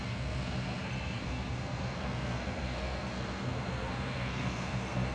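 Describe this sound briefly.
Airbus A380 jet engines running as the airliner taxis out: a deep rumble with a faint steady high whine.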